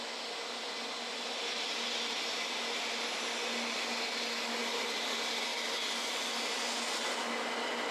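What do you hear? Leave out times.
JR West 700 Series RailStar shinkansen pulling out and accelerating.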